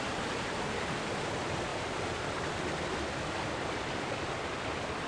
Plitvički Ljeskovac, Croatie - Plitvice lakes
Water falls, Plitvice lakes, Croatia, Zoom H6
Ličko-senjska županija, Hrvatska, 20 July 2019, ~12:00